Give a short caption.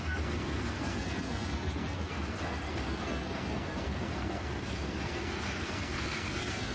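Freight train of covered hopper cars rolling past at close range: a loud, steady rumble of wheels on rail.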